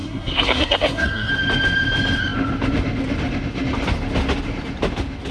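Railway carriage rumbling steadily with a faint clickety-clack over the rails, and a goat bleating in one long, steady call from about half a second in.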